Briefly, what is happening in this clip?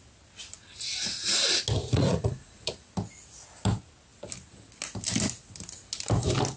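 White plastic frame tubes being handled and pushed into their plastic connectors: scattered clicks, knocks and short scrapes of plastic.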